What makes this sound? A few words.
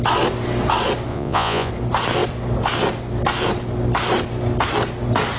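spray can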